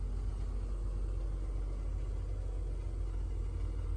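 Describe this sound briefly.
Volvo semi truck's diesel engine heard from inside the cab, pulling away and getting steadily louder as it gathers speed.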